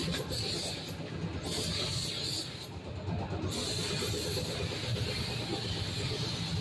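Compressed-air gravity-feed spray gun hissing as it sprays paint: two bursts with short pauses between them, then a longer steady spray from about three and a half seconds in.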